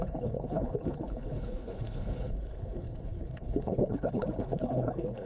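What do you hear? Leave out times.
Scuba diver breathing through a regulator underwater.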